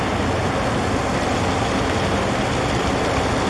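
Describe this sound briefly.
A large container ship passing close, its engines giving a steady low rumble with a faint hum under a constant wash of noise.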